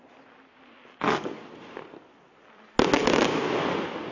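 Attention Seeker professional Category 4 firework going off: a single loud bang about a second in, then a quick cluster of sharp bangs near three seconds whose noise trails off over the following second.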